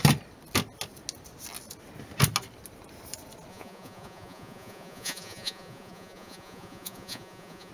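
Scattered light clicks and taps of hands handling the opened plastic-and-metal tablet housing and its new battery: a quick cluster at the start, then single clicks spaced a few seconds apart.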